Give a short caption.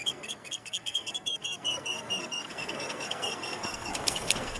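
Beach ambience: many birds chirping in quick, short, arched calls over a steady rushing wash of surf.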